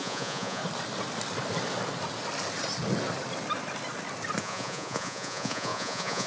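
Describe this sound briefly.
Splashing sea noise with a constant crackle of many small splashes, as gannets plunge-dive into a bait ball.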